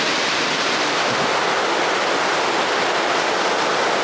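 Steady rush of ocean surf and wind, an even, unbroken noise.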